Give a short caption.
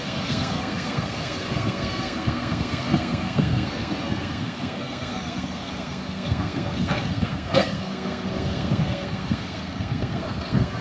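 Hydraulic excavator's diesel engine running and revving up and down as it digs and loads soil and rock into a dump truck. Several sharp knocks through the swings: the bucket and falling rock striking the truck's steel bed.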